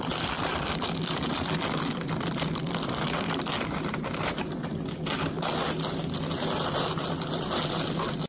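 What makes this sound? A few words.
electric kettle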